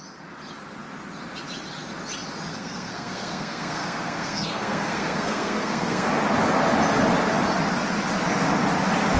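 City street traffic ambience fading in and growing steadily louder, with a few faint high chirps in the first half and a deep rumble joining near the end.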